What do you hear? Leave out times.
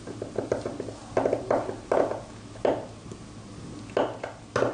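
Steel seal-carving knife cutting into the face of a Qingtian stone seal.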